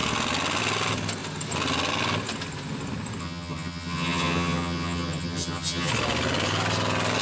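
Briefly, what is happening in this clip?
Off-road 4x4 engine revving in several surges that rise and fall, working hard under load as a Range Rover Classic pulls a swamped Land Rover Defender 110 out of deep water on a tow strap.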